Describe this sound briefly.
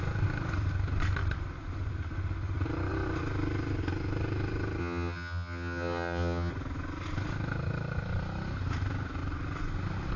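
Dirt bike engine running at trail speed, its pitch rising and falling with the throttle. Scattered sharp knocks and rattles come from the bike over the rough dirt trail.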